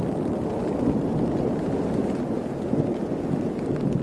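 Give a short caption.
Rolling thunder from a passing thunderstorm.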